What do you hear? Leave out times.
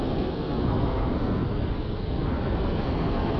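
Wind blowing across the microphone over the wash of breaking surf, a steady rush of noise.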